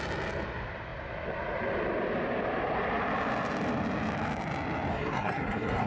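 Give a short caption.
Loud jet noise from a twin-engine fighter jet flying a display pass overhead.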